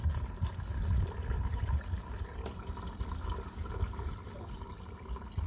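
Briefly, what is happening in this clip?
Rain dripping and trickling outdoors, with a low, uneven rumble underneath.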